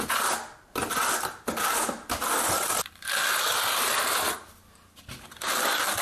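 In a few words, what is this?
trowel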